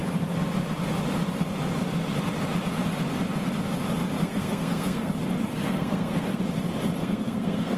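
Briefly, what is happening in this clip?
Air blower of a waste-oil drip-burner furnace running steadily, forcing air into the 60-litre drum furnace as the oil-soaked paper inside burns and the fire lights up, a loud, even low rush with no breaks.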